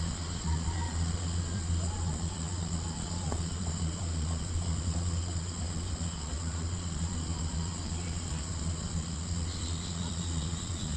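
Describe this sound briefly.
Dusk ambience: a steady, high-pitched chorus of crickets over a low, constant background rumble.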